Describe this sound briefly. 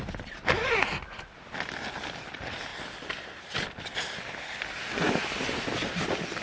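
Tent nylon and a down jacket rustling and scraping as a person crawls into a small tent.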